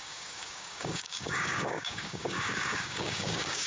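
A crow cawing twice, about a second and a half and two and a half seconds in, over low rolling noise as a trials bicycle moves across the gravel; a sharp click comes near the end.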